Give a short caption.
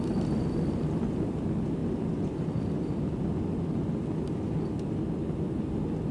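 Cabin noise of an Airbus A320-200 at take-off thrust, heard from a window seat over the wing: a steady, loud low rushing noise through the take-off roll and into the climb.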